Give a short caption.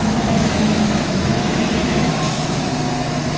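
A 2010 MAN Lion's Classic CNG city bus heard from inside the cabin while driving.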